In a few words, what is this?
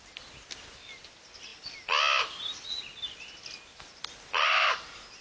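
raven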